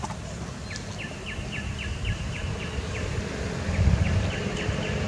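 Outdoor ambience: a steady low rumble, and from about a second and a half in a rapid series of short, high, falling chirps, about four a second, with a brief gap partway through. The rumble swells briefly near the middle.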